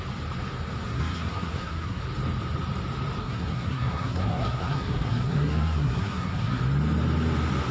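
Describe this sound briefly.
Car cabin noise while driving on a rain-soaked, flooded road: a steady hiss of tyres on water and rain, over the engine's low drone.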